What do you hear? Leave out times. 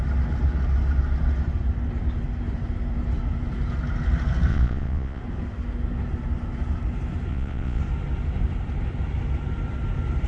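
An EMD GP9 diesel-electric locomotive's V16 two-stroke diesel engine running with a deep, steady rumble as the locomotive switches hopper cars.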